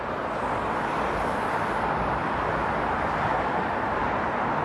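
Steady city street traffic noise: the continuous rush of passing vehicles, growing a little louder just after the start and then holding even.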